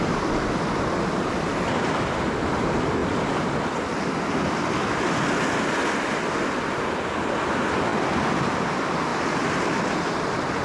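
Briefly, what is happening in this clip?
Ocean surf surging and breaking against a rocky shore, a continuous wash of waves, with some wind on the microphone.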